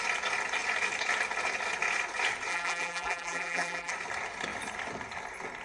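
A crowd clapping and cheering, a dense clatter of many hands that eases off over the last couple of seconds.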